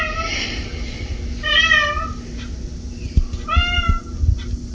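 A house cat meowing three times, short meows about two seconds apart.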